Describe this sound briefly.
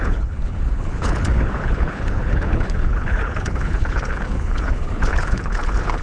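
Downhill mountain bike descending a dirt trail at speed: wind buffeting the microphone, tyres rolling on dirt, and the bike rattling and clicking over bumps.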